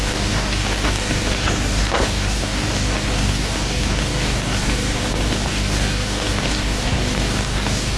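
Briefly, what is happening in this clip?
Steady hiss and low hum of an old film soundtrack, with a few sharp clicks of crackle.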